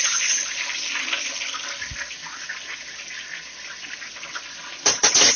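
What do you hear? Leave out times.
Breaded chicken frying in hot oil.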